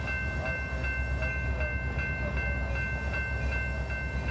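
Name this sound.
train horn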